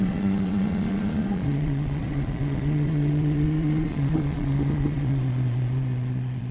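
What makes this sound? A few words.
motorcycle engine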